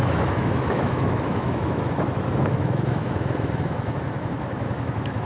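Yamaha R15 V4 motorcycle's single-cylinder engine running steadily while riding along, with wind rushing over the microphone.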